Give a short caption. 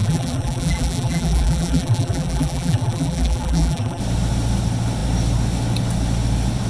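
Motorboat engine running steadily at low cruising speed, a low, even drone with no change in pitch.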